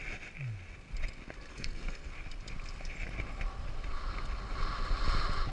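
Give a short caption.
Mountain bike descending a dirt jump trail at speed.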